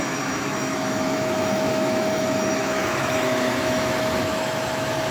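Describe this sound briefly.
Kenmore Progressive Intelliclean bagless upright vacuum cleaner, made by Panasonic, running with a steady motor whine.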